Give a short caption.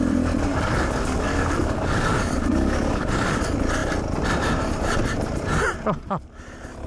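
Beta 300 RR two-stroke dirt bike engine running at low, varying revs as it lugs over rocks.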